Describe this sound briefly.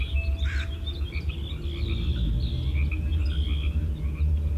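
A dense chorus of short, repeated chirping animal calls over a steady low rumble.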